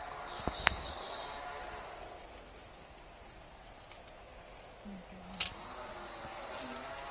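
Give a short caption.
Steady high-pitched buzzing chorus of insects, with a few sharp clicks.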